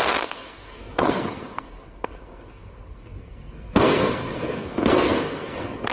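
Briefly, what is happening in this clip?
World Class American Badlands firework cake firing its aerial shots.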